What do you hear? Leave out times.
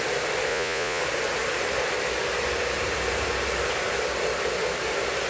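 Steady rushing-air noise with an even hum from a running semiconductor wet-bench cleaning machine, unchanging throughout.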